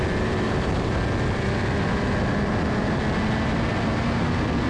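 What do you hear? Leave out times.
Onboard sound of a USAC midget race car's four-cylinder engine at racing speed, with wind rushing past.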